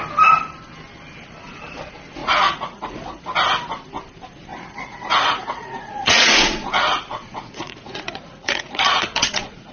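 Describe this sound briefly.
Chickens clucking and a rooster crowing repeatedly, with several sharp cracks from a .22 PCP air rifle among them.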